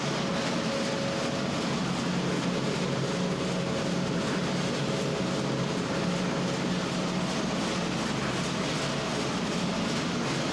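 Red chilli powder mixing machine and its screw conveyor running: a loud, steady machine hum with no change in speed.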